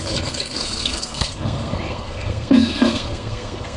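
Water pouring from a plastic pitcher into a wok of stew sauce. About three seconds in come two short, dull knocks, the loudest sounds.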